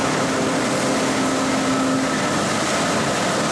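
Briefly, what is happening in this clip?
Siemens-VAI steel coil slitting line running, with steel strip passing over its rollers: a steady mechanical noise with faint steady hums layered in.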